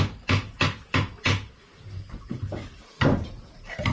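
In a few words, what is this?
machete on wood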